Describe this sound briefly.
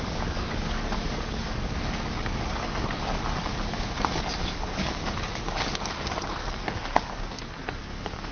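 Car driving along a dirt road: a steady low rumble of engine and tyres, with wind noise on the microphone.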